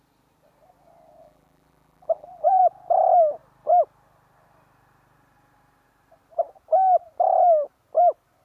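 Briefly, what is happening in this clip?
Spotted dove cooing.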